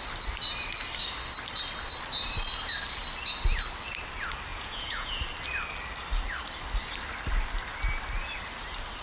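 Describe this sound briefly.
High-pitched chirping calls: a rapid trill sounds in two stretches, with short falling chirps between them.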